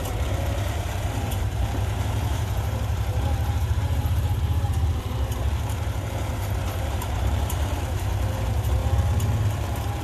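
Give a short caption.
Farmall Super A tractor's four-cylinder engine running steadily under load as it pulls a cultivator through a corn row, heard close up from the seat.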